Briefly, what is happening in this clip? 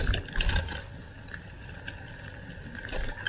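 Bicycle rattling and clicking over bumps in the road while riding, over a steady high hum, with a louder burst of rattling late on.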